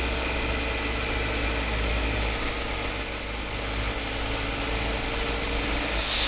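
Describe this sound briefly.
Triumph Tiger 1200 motorcycle's three-cylinder engine under way.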